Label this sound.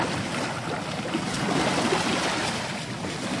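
waves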